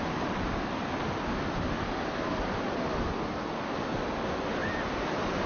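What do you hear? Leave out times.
Small ocean waves breaking and washing over the shallows in a steady wash of surf, with wind rumbling on the microphone and faint distant voices of a beach crowd now and then.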